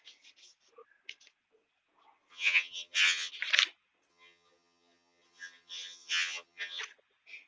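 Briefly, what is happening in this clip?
Pages of a thick paperback textbook being turned and leafed through by hand: paper rustling and flapping in about four quick flurries with short pauses between.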